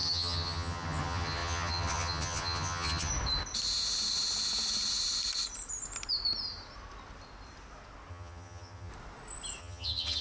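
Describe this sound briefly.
Small songbirds chirping and singing.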